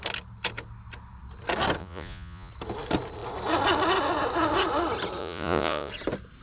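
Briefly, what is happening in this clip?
Comp-style RC rock crawler climbing sandstone boulders: its electric motor and drivetrain whine with a steady high tone that stops and starts, under many sharp clicks and scrapes of the tyres and chassis on the rock.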